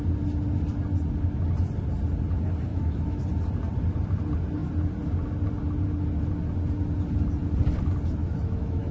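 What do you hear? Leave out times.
City bus driving, heard from inside: a steady low engine and road rumble.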